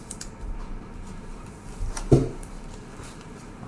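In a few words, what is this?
table knock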